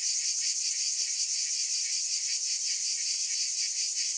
Sound recording of cicada singing during the summer in South of France (Minervois).
Recorded by a setup ORTF with 2 Schoeps CCM4
On a Sound Devices Mixpre 6 recorder
Occitanie, France métropolitaine, France, 22 July 2020, 15:00